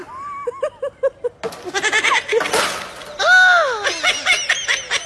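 A voice making a series of short pitched calls, then one long call that rises and falls about three and a half seconds in.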